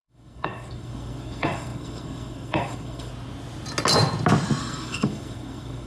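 Knife striking a wooden cutting board as dough is cut into cookie pieces: three sharp knocks about a second apart, then a louder clatter of wooden knocks about four seconds in and one more knock after it.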